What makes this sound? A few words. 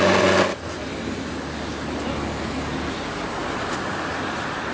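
truck engine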